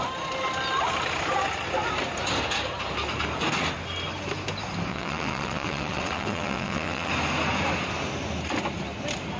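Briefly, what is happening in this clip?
An MSRTC Ashok Leyland ordinary bus running along the road, heard from inside: a steady diesel engine hum with road and window noise, and voices mixed in.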